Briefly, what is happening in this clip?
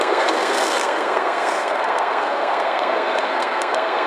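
Steady outdoor background noise, an even hiss-like rush.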